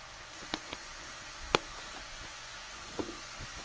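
Ground beef frying in a skillet on medium-high heat, a steady soft sizzle with a few sharp crackles, the loudest just before the middle.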